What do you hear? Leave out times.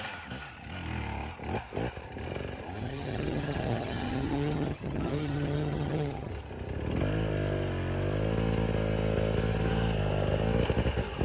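Enduro dirt bike engine revved hard in repeated bursts, its pitch rising and falling, as the rider fights for traction up a steep, muddy forest climb.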